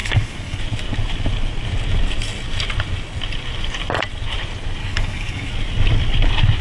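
Mountain bike descending a rocky singletrack: tyres rolling over loose gravel with a steady rumble and scattered rattles and clicks, and one sharp knock about four seconds in.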